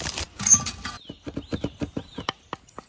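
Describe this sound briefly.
Foil and raw bacon rustling and crinkling as bacon strips are laid over a minced-pork roll.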